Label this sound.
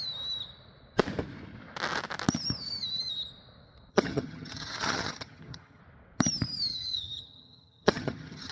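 fireworks cake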